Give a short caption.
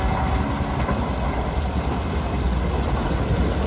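Distant rumble of a receding diesel-hauled passenger train, a steady low rumble and hiss.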